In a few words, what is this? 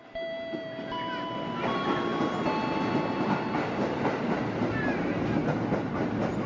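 electric train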